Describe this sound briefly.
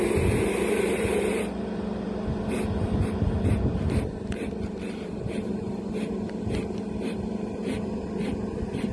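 Steady hum of an idling engine.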